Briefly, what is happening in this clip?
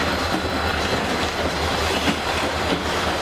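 Freight train cars rolling past close by: a steady rumble of steel wheels on rail, with clicking over the rail joints and a faint high squeal from the wheels.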